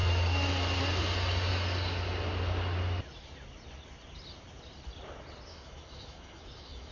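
Outdoor ambience: a steady low rumble with hiss cuts off suddenly about three seconds in. A much quieter outdoor background with faint chirps follows.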